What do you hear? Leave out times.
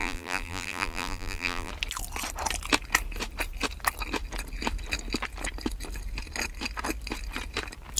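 Close-miked chewing and crunching of bread.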